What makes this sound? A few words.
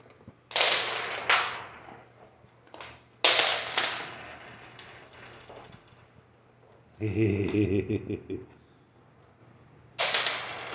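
marbles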